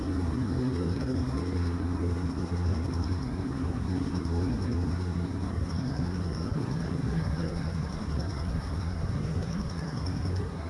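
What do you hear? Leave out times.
Steady low hum of engine or machinery noise.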